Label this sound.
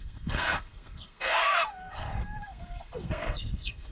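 chicken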